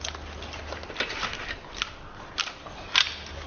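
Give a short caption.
Car alternator being worked free of its engine mount and lifted out by hand.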